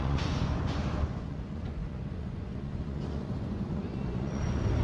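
Steady low rumble of a car engine and street traffic, with a short hiss in the first second, swelling slightly near the end.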